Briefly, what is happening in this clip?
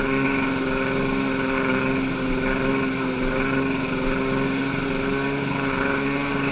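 A boat's engine running steadily while under way.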